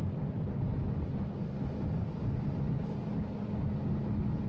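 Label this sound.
car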